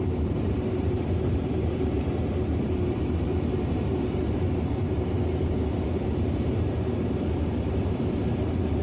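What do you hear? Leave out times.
Steady cabin noise inside a Bombardier CRJ900 airliner under way: a loud, even low rumble of engines and airflow with a constant hum over it. The CRJ900's two turbofans are mounted at the rear of the fuselage.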